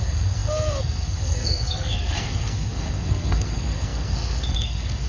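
Outdoor woodland ambience: a steady high insect drone with a few short bird chirps, and a faint brief falling call about half a second in, over a steady low rumble.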